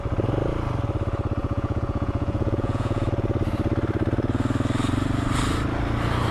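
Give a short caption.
Dual-sport motorcycle engine running steadily at low speed on a dirt track.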